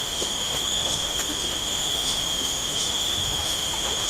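Steady high-pitched insect chorus, one unbroken drone, over faint forest background noise.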